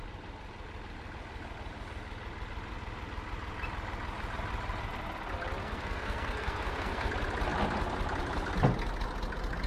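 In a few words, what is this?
vehicle engine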